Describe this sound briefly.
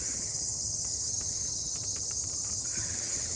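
Steady, high-pitched drone of insects calling in the forest, unbroken throughout.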